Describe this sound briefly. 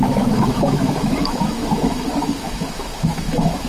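Scuba diver's regulator breathing heard underwater.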